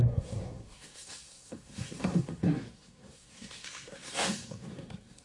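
A steel exhaust rear silencer being lifted into place and its rubber hangers worked onto their mounting pins: irregular rubbing, scraping and light knocks of metal and rubber, with one louder scrape about four and a half seconds in.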